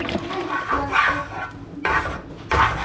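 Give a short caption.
Fork beating eggs in a bowl: rapid clicking of metal against the bowl.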